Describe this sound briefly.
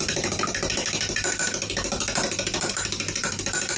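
A fork beating eggs in a glazed ceramic bowl, its tines clicking rapidly and evenly against the bowl.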